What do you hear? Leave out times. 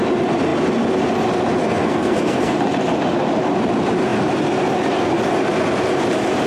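Norfolk Southern GE ES40DC diesel locomotive approaching and growing louder.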